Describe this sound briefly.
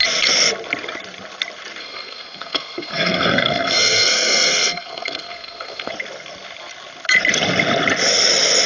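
Scuba diver breathing through a regulator underwater.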